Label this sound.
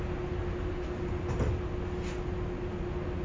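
washing machine door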